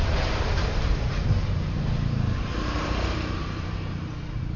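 A road vehicle going past: a low engine rumble with a hiss that swells over the first seconds and fades toward the end.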